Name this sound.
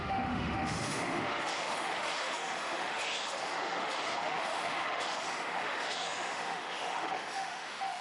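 level crossing bell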